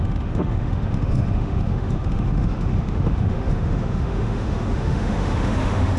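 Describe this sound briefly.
Steady wind rumble on a moving action camera's microphone.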